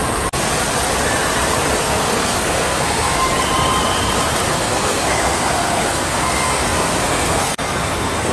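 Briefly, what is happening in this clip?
Steady rush of spraying and splashing water from splash-pad fountain jets, with a faint din of distant voices; two brief dropouts break it.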